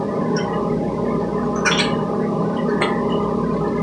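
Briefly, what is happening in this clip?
A person drinking from aluminium cans: a few short bursts of sipping, swallowing and can-handling noise, over a steady low hum.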